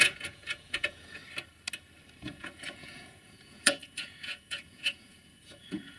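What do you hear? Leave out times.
Irregular small metallic clicks and taps as a hand tool works a bolt and nut under the sheet-metal bonnet of a UTB U650M tractor.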